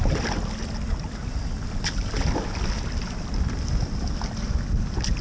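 Kayak paddle blade brought down onto the water in low-brace strokes, splashing twice: once about two seconds in and again after five seconds. Wind buffets the microphone underneath.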